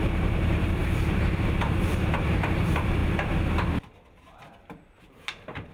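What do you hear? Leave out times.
Steady drone of the shop's diesel engine and line-shaft pulleys, with repeated sharp wooden knocks and clacks as steamed bentwood slats are set and pressed into a peg-lined bending form.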